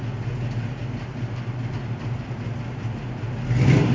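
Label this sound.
engine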